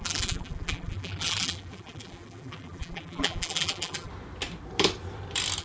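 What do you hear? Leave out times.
Socket ratchet clicking in irregular runs as the sump bolts on a motorcycle engine are undone, with a few sharper metallic clinks in between.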